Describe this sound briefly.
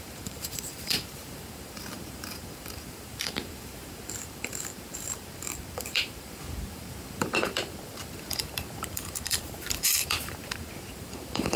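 Scattered clicks and taps of small plastic topping containers being opened and handled.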